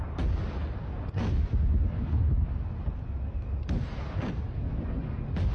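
Battlefield gunfire: about seven sharp shots at irregular intervals, roughly one every second or so, over a constant low rumble.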